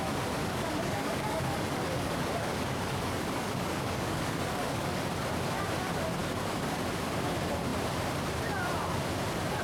Shifen Waterfall, Pingxi District, New Taipei City - waterfall
waterfall, tourist
Zoom H2n MS+ XY
New Taipei City, Taiwan